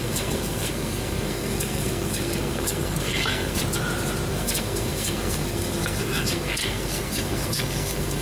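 Nakiri knife shaving a daikon radish into a thin sheet, katsuramuki-style: faint irregular small clicks and scraping of the blade through the radish, with a brief high squeak about three seconds in. A steady low hum runs underneath.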